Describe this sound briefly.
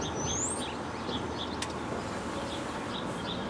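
Small birds chirping in short, repeated notes over steady low outdoor background noise.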